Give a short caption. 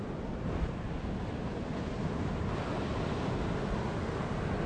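Ocean surf breaking and washing up a sandy beach, with wind buffeting the microphone. The sound shifts abruptly several times.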